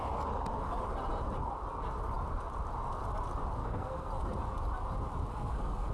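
Loud steady wind buffeting on a handlebar-mounted action camera's microphone as a road bike rides along at speed.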